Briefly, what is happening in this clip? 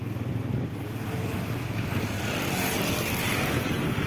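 Small motorcycle engine running steadily while riding slowly.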